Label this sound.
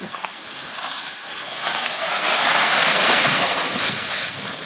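sled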